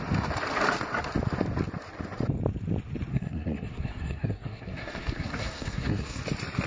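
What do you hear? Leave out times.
Iceboat runners scraping and hissing over pond ice while under way, with many sharp rattling clicks and ticks and wind buffeting the microphone.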